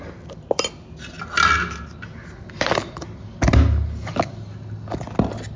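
A metal spoon clinking and scraping against a glass jar as powdered chai masala is spooned in, with about half a dozen sharp clinks and knocks and a short scrape about one and a half seconds in.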